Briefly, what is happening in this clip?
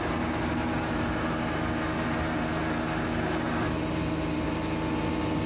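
CNC vertical machining centre milling a steel block, a steady machine whine of several fixed tones from the cutter and spindle.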